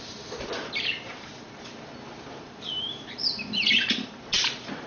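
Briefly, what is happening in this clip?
A female oriole pecking at its reflection in a mirrored gazing ball.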